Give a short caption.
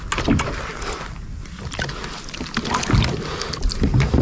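Fishing reel being cranked.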